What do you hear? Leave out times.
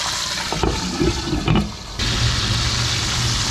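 Pieces of salted black sea bass frying in hot canola oil, sizzling steadily.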